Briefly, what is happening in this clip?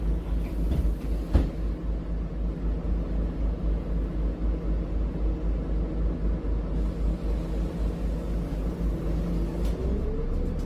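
Engine of a Scania Citywide articulated city bus heard from the rear seats, running with a steady pulsing low rumble.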